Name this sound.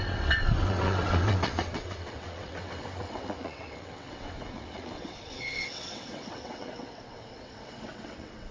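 train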